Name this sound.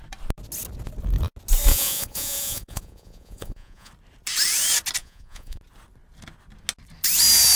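cordless drill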